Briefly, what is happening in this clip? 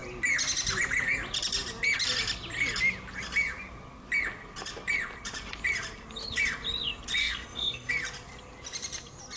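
Birds calling.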